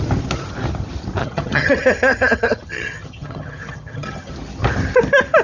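Strong wind buffeting the microphone as a low rumble. About two seconds in and again near the end it is broken by quick, evenly spaced bursts of a voice.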